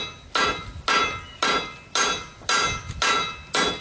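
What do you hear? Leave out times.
Hand hammer striking a red-hot horseshoe rasp on a steel anvil, flattening it into an adze blade. The ringing blows come in runs.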